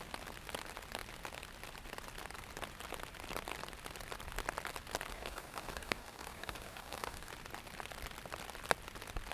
Reinsfeld, Deutschland - Regen prasselt auf Einmannzelt
Beste Aufnahme aus drei im Einmannzelt verbrachten Regentagen. Highlights: dickere Tropfen bei 21.8s und 38s; meine Lieblingsstelle jedoch bei 0h 01 min 13.150: ein besonders dickes und dadurch prägnant klingendes Exemplar eines Tropfens.